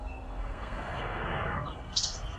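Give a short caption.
Several wild birds calling.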